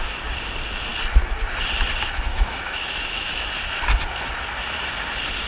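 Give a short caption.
Wind buffeting the microphone and deep road rumble as a fat bike rolls fast downhill.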